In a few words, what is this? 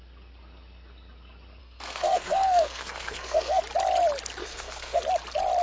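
stream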